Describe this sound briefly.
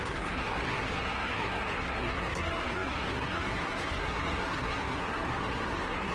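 Steady soft rain, with faint clicks of laptop keys and a computer mouse now and then.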